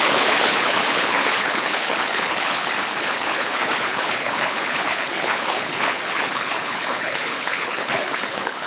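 Audience applauding, many hands clapping at once; the applause is loudest at the start and slowly dies away over the following several seconds.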